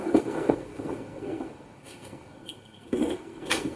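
Handling noise as a plastic loop handle is fitted onto an aluminium tool shaft: a few short clicks and knocks, with a quieter spell in the middle and a cluster of knocks about three seconds in.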